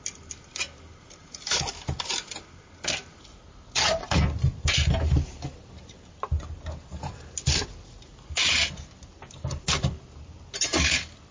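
Thin metal sheets clinking and scraping as they are handled and slid between rubber-banded pineapple chunks, in irregular bursts, with a few dull knocks on a plastic cutting board.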